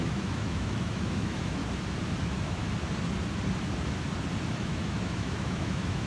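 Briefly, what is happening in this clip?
Steady rushing water of a tall waterfall, about 100 m high, filling the sound with a dense even noise.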